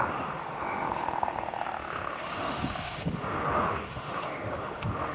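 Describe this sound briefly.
A dog rolling on its back and rubbing its head and body in sand, making uneven scuffing and rustling sounds with a few small ticks from grit and pebbles.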